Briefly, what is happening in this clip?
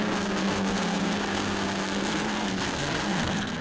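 Quadcopter's electric motors and propellers spinning up, heard close from the craft itself.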